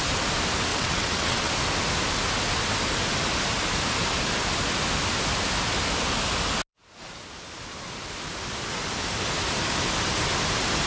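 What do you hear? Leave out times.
Waterfall pouring: a loud, steady rush of falling water.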